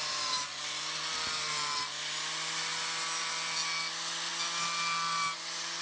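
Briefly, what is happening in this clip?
Makita angle grinder fitted with a King Arthur Lancelot chainsaw-tooth carving disc, running and cutting into wood as it scallops out the back of a wooden leaf.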